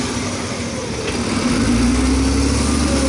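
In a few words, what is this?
wheel loader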